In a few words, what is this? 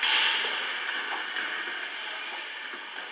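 whistle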